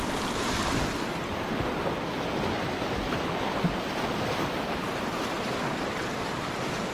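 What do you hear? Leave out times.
Rushing whitewater of a steep mountain creek rapid, a steady roar of churning water around a kayak.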